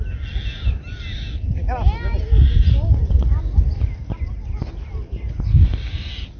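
Wind rumbling on the microphone, with birds chirping and calling in the trees, including a quick run of high, chirping calls about one and a half seconds in.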